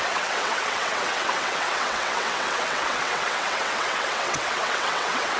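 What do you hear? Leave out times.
Shallow rocky creek running over stones in small rapids, a steady rushing and babbling.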